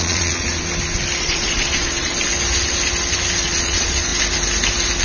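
Steady rushing noise of running water, with a constant high hiss above it.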